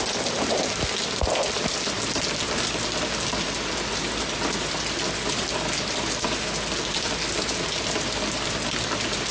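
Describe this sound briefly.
Steady rain falling on a wet wooden deck, a continuous hiss made of many separate drop taps.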